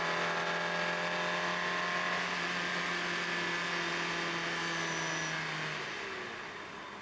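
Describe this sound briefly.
Opel Calibra 16v 4x4's four-cylinder engine pulling hard under throttle, its pitch climbing slowly.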